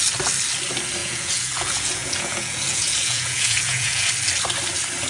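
Kitchen tap running in a steady stream into a bowl of water while a hand swishes fiddlehead ferns through it, rinsing them.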